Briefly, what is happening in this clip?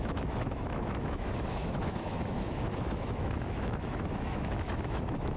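Wind buffeting the microphone as it is held outside a moving electric local train, over the train's steady running noise on the track.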